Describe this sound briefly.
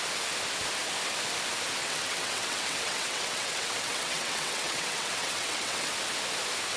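Steady rushing of a mountain waterfall cascading down a rock face.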